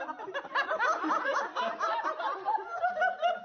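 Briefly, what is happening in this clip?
A group of people laughing together, many voices overlapping at once.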